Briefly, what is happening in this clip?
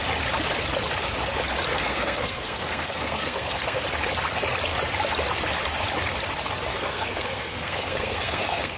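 Shallow rocky stream rushing and babbling over stones. Over it a bird chirps, with two longer runs of quick, evenly repeated high notes and scattered single chirps.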